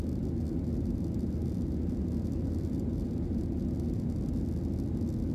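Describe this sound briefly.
Steady cabin noise of a Boeing 737-800 in flight, heard inside the cabin at a window seat: a low, even roar of the CFM56-7B turbofan engines and the airflow past the fuselage, with no changes in power.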